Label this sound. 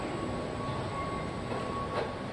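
factory machinery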